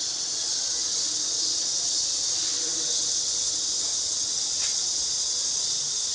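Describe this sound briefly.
A cicada singing close by.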